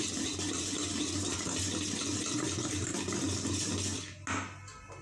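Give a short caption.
Wire whisk rapidly beating thick besan (gram-flour) batter in a steel bowl, a steady scrape and clatter of wires against the metal, just after Eno fruit salt has been added so the batter froths and rises.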